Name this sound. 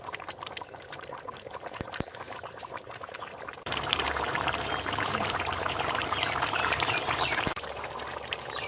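boiling curry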